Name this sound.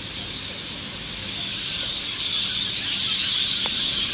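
bird flock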